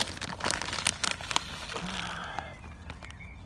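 A plastic fertiliser bag crinkling and rustling as it is opened and a hand reaches in for pelletized rock mineral. Dense crackling over the first two and a half seconds, then quieter.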